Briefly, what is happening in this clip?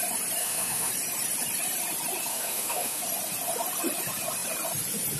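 Steady rushing of water falling into a shallow rocky stream.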